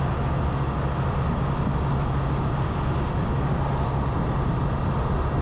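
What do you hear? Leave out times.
Motorcycle running steadily on the road, its engine hum under a constant rush of road and wind noise.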